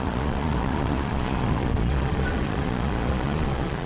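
Steady outdoor background noise, mostly a low rumble like distant road traffic, with no single event standing out.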